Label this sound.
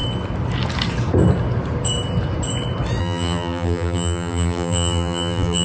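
kitten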